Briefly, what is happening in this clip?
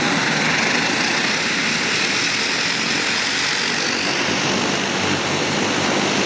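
De Havilland Canada Dash 8-300's Pratt & Whitney Canada PW123 turboprop engines running on the ground with propellers turning: a loud steady rush of propeller and turbine noise.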